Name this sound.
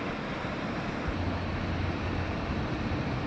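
river water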